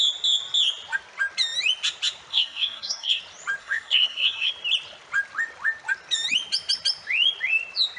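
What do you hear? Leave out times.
Bali myna (Bali starling) calling: a quick run of sharp chirps and slurred whistles.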